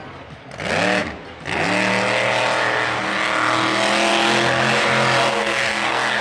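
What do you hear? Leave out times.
Monster truck's supercharged V8 engine.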